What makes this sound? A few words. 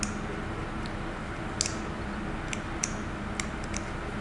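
scalpel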